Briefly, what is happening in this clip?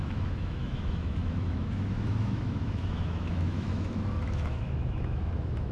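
Busy city street traffic: a steady mix of motor vehicles running and passing close by.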